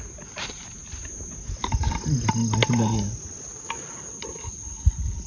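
Steady high-pitched drone of insects, with a few light clicks of a steel ladle against a pot and a foil plate as food is served. A quiet voice is heard briefly about halfway through.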